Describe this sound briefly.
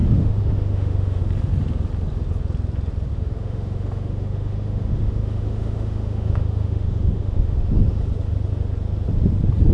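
Small motor scooter engine running steadily while riding.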